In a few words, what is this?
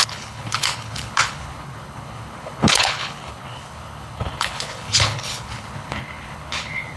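plastic wrap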